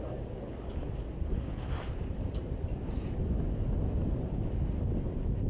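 Wind on the microphone: a low rumble that grows gradually louder, with a faint click about two and a half seconds in.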